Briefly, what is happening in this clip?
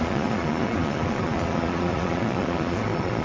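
Octagonal drum honeycomb paper machine running.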